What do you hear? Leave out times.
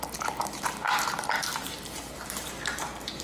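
American bully dog licking and nibbling at the skin of a raw turkey leg.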